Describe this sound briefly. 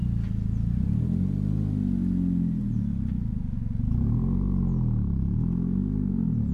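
A motor vehicle engine running, its pitch rising and falling again and again as it is revved or driven through the gears.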